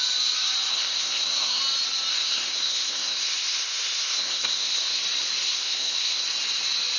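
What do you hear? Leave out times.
Black & Decker KG15 angle grinder cutting through a steel flat bar with an abrasive cut-off disc: a steady, loud noisy rush with a high whine on top.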